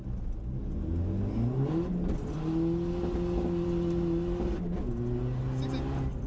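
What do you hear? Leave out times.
Tuned 360 bhp 1.9 TDI diesel engine of a Mk4 VW Golf, heard from inside the cabin, revving hard through a standing-start 0-60 mph run. The pitch climbs steeply, holds level.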